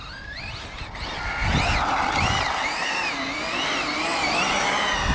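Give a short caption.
Arrma Infraction 6S radio-controlled car's brushless electric motor whining while it drifts, the pitch rising and falling again and again with the throttle.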